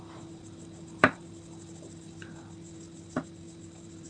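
A thin paintbrush painting on a pebble: quiet strokes with two short sharp taps, one about a second in and one past three seconds.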